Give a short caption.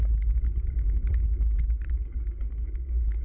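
Heavy low rumble of wind and road vibration on a handlebar-mounted camera on a cyclocross bike riding over bumpy grass and dirt, with frequent small clicks and rattles from the bike and mount jolting over the rough ground.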